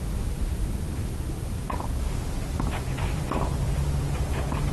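Tennis ball struck by rackets during a rally: two sharp pops about a second and a half apart, with fainter taps between them.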